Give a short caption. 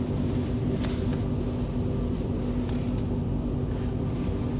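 Steady rumble inside the passenger cabin of a VR Pendolino tilting high-speed train running along the track, with a steady hum and a few faint ticks.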